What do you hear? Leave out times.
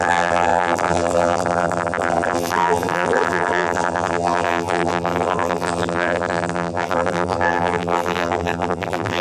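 Live basketball play on a hardwood court: the ball bounces, sneakers squeak in short bursts, and players' voices call out across the court.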